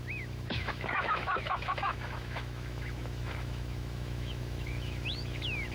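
Hens clucking in a short flurry of calls about half a second in, followed by a few faint high bird chirps near the end.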